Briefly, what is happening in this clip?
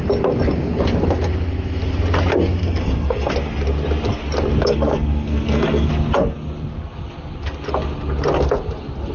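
Steel tie-down chains clinking and rattling as they are handled on a trailer deck, with runs of mechanical clicking from a ratchet chain binder being worked to tighten the chain.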